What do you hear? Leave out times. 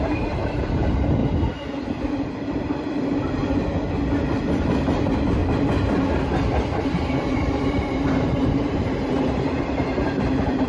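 Freight train passing close by.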